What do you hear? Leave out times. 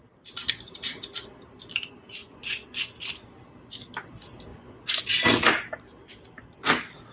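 Small screws being undone and a circuit board being worked out of a plastic sensor housing by hand: a run of small clicks, ticks and scrapes.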